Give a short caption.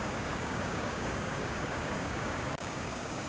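Whitewater rapids of the Potomac River rushing over rock.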